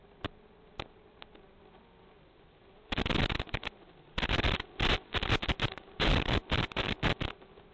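Crackling static and sharp clicks on the audio of an analog FPV video link, loudest in bursts from about two and a half seconds in and again from about halfway to near the end, with a faint steady tone underneath. It is the sign of a weak, breaking-up radio signal from the quad's video transmitter.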